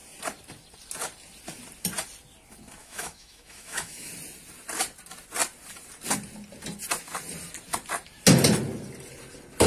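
Irregular sharp knocks and clatter of manual building work, with two heavy thuds near the end.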